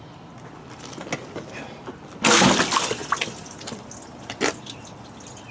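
Rainwater splashing off a Husqvarna lawn tractor's wet seat as the seat is tipped forward on its hinge: one short, loud splash in the middle, with a few light clicks and knocks around it.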